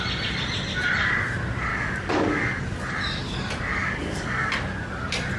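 Crows cawing repeatedly, with a single sharp click partway through and a few fainter ticks.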